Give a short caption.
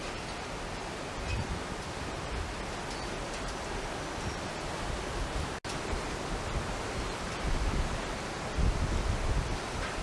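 Steady rush of a river flowing beneath a suspension bridge, with low bumps of wind buffeting the microphone now and then.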